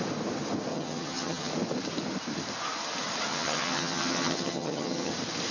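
Wind blowing across the camera's built-in microphone: a steady rushing noise with no clear calls.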